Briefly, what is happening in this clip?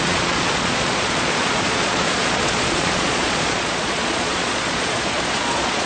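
Heavy thunderstorm rain, a steady hiss of downpour.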